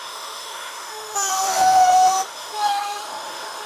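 Cordless palm router running with a steady whine, cutting a groove into three-quarter-inch plywood along a straight edge; it grows louder for about a second partway through as the bit bites into the wood, and swells briefly again near the end.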